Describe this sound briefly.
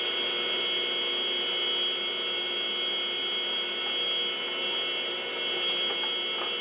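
Table saw ripping pine boards, with its dust collector running.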